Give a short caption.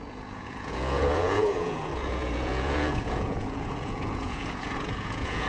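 Yamaha TDR 125's two-stroke single-cylinder engine being ridden.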